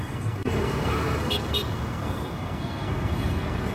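Street traffic with vehicle engines running, and two quick horn toots about one and a half seconds in.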